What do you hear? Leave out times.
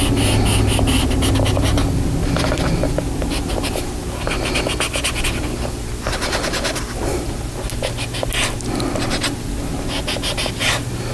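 Foam-tipped Tim Holtz mini detail blending tool rubbing Distress Ink onto a colouring book page. It makes a soft, scratchy scrubbing in runs of quick little strokes with short pauses between them.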